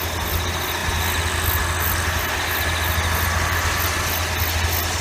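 Insects chirping in a steady high pulsing rhythm, about three pulses a second, over a low steady rumble.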